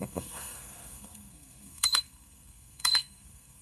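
IMAX B6 LiPo balance charger beeping twice, about a second apart, as its front-panel buttons are pressed. Each beep is short and high-pitched.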